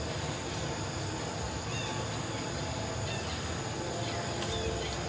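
Steady outdoor background noise with a faint high insect drone and a few faint, short chirps about one and a half and four and a half seconds in.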